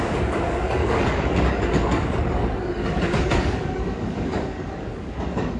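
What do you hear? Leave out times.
R46 subway train pulling out of the station and passing close by, its wheels clacking over the rail joints as it gathers speed.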